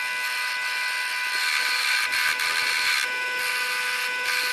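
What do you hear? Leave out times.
Belt-driven electric motor running a converted wood lathe with a steady whine while a hand turning tool cuts a small block of wood spinning in the chuck.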